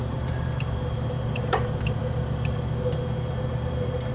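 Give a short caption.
Sparse, faint computer mouse clicks at an irregular pace.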